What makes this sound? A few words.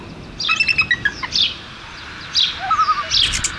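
bird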